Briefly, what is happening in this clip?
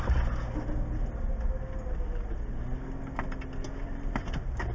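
2015 Jeep Wrangler Unlimited Rubicon's 3.6-litre V6 crawling over a rutted dirt trail, the engine note rising and falling in slow swells as the throttle is worked.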